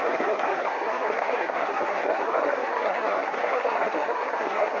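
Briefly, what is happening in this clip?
A small stream running steadily, with an even, unbroken rush of water.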